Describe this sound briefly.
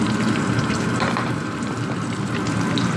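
Whole tilapia shallow-frying in oil in a pan, with a steady sizzle.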